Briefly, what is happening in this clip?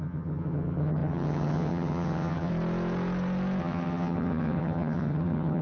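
Race car engine heard from inside the cabin, running hard at steady revs.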